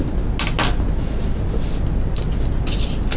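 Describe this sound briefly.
A cardboard subscription box being handled and prised open by hand: scattered scrapes and rustles.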